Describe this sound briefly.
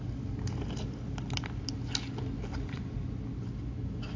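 Soft orange slime squeezed and kneaded by hand, giving faint, scattered wet clicks and little pops as air pockets squish out.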